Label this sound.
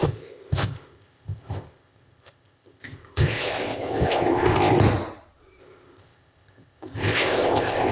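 power tool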